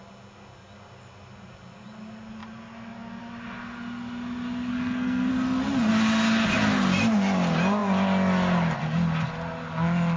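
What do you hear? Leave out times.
Rally cars at full throttle on a special stage.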